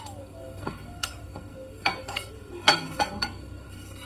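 A metal spoon clinking against glass bowls as cooked rice is spooned from one bowl into another: several sharp clinks spread over a few seconds.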